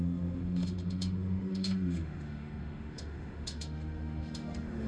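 Small motorized-bicycle engine idling, its exhaust loose at the engine, with scattered light clicks and rattles over it. The idle dips slightly about two seconds in.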